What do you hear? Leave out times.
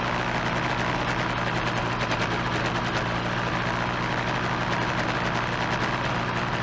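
Small aircraft engine running steadily at low revs.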